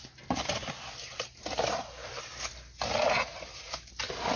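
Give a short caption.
Irregular knocks, clinks and rustles of things being handled and set down.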